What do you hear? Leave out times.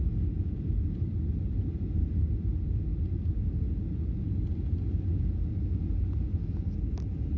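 Steady low rumble of a Boeing 737-800 heard inside the passenger cabin: its CFM56 turbofan engines and the airflow over the airframe, on approach with the flaps extended.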